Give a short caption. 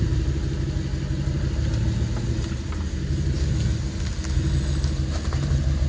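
Off-road vehicle's engine running steadily as it crawls a rough trail.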